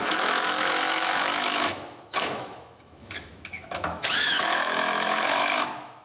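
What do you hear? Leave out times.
Cordless drill driving screws into 2x4 lumber: two short bursts, a few knocks as the boards are set in place.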